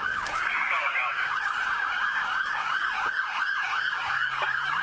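Police car siren on a fast yelp, sweeping up and down about three times a second, heard from inside the patrol car's cabin. Near the end, the car's engine revs up as it accelerates.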